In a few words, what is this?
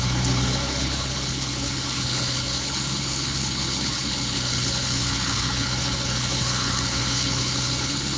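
excavator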